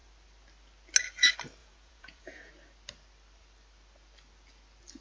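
A few sharp clinks of a metal knife and fork against a plate about half a second in, then faint scattered clicks.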